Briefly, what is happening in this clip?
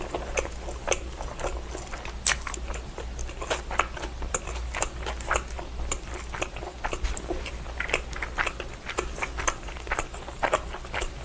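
Close-miked biting and chewing of thin-crust pizza: a steady run of small crunches and wet mouth clicks.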